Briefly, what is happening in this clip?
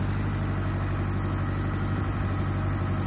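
Farm tractor engine running at a steady speed, heard from the operator's seat just behind the upright exhaust stack.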